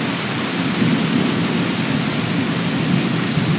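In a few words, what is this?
rain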